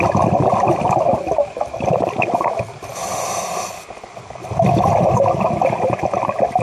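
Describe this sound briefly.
Scuba diver breathing through a regulator underwater: a short hiss of each inhalation.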